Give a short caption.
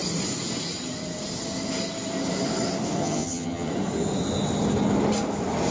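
Two coupled Class 350 Desiro electric multiple units running past along the platform: a steady rumble of wheels on rail with a high wheel squeal and whine, and scattered clicks as the wheels cross rail joints.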